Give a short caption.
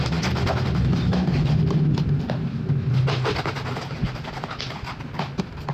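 Slime being squeezed, stretched and pulled apart by hand: irregular sticky pops and crackles, with a few sharper snaps.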